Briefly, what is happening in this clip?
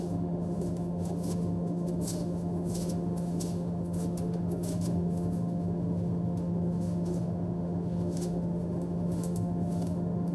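Kitchen scissors snipping fresh parsley into a bowl.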